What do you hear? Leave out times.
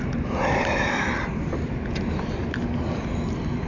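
Light scattered clicks of a hook and line being handled while a freshly caught bass is unhooked, over a steady low rumble.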